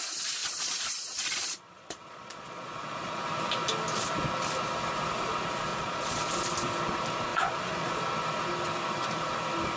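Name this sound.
spray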